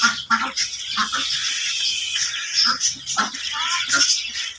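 A backyard flock of chickens, ducks and chicks calling together: a jumble of short clucks and calls over steady high cheeping.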